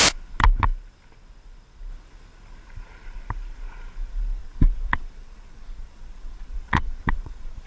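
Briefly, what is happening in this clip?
A plastic whitewater kayak being paddled on flat water: irregular sharp knocks and clicks of the paddle and hull.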